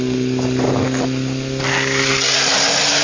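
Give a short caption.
Fire-pump engine running at steady high revs.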